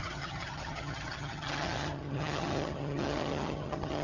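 1977 GMC truck's engine pulling under way, its pitch climbing in a series of short rises from about halfway through, over a steady rushing noise.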